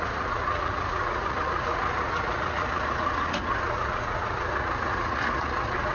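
Ursus tractor's diesel engine running steadily, with a single sharp click about three and a half seconds in.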